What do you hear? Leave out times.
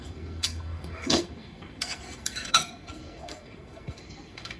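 Spoons clinking and scraping in small bowls as two people eat canned apricots: scattered light clicks at irregular times.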